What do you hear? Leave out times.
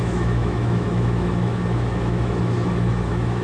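Domestic cat purring close to the microphone: a steady low rumble with a regular pulsing beat.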